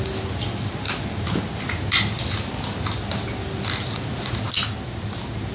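Close-up crunching and tearing of crispy fried quail, pulled apart by hand and chewed, bones included. Sharp crackles come irregularly about once a second, the loudest about five seconds in.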